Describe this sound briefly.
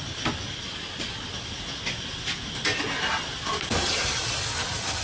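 Kitchen knife scraping and cutting a raw carrot held in the hand: a few crisp cuts.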